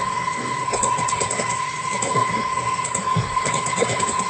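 Computer keyboard being typed on in short bursts of quick key clicks, as a command is entered, with a faint steady electrical tone underneath.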